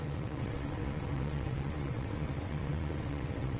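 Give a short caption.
Mercedes-Benz Unimog truck driving along, its engine and drivetrain making a steady, unchanging drone heard from inside the cab.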